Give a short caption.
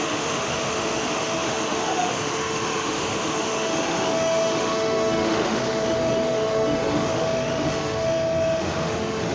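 Cupola furnace air blower running.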